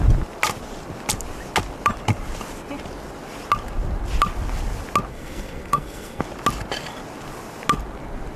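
About a dozen sharp metallic strikes at uneven intervals, many with a short bright ring: a hammer driving a steel tent peg.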